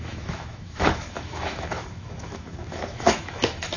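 Cardboard diamond-painting kit box being handled and opened: a knock about a second in, then a few quick clicks and rustles near the end.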